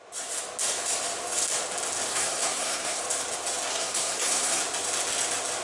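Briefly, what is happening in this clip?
Stick (electrode) arc welding on the cracked poll of an axe head.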